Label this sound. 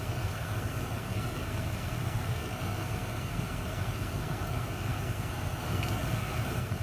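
kitchen hum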